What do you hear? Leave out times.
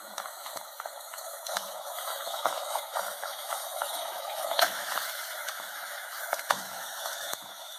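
Chopped raw chicken sizzling in a pot of hot melted sugar: a steady hiss with scattered crackles and pops.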